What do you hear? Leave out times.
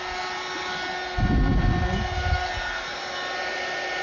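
Electric heat gun blowing steadily with a constant whine, drying fresh paint.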